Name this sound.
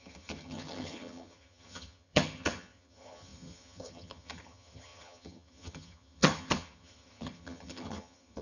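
plastic bottle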